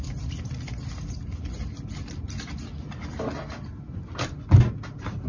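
A trading card in a hard plastic case being handled and set down on paper on a desk: a sharp knock at the start, faint light knocks, and a low thump about four and a half seconds in.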